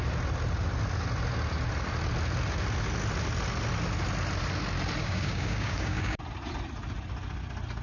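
Several diesel farm tractor engines running together, a steady, loud low engine drone. About six seconds in it drops abruptly to a quieter, steady idle of tractors standing side by side.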